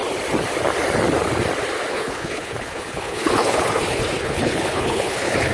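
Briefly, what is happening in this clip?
Sea surf washing over a shallow rocky reef shore: a steady wash of water that swells and eases.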